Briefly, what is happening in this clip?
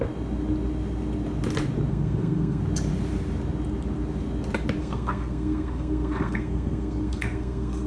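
Light, scattered clicks and taps of a toddler's hands and a fork on a plastic plate on a high-chair tray, over a steady low room hum; the sound starts a moment in, after a short spell of dead silence.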